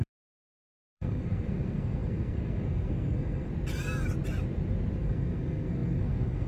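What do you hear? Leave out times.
Jet airliner cabin noise during takeoff and initial climb: the steady loud sound of the turbofan engines and airflow heard from inside the cabin, with a faint steady hum.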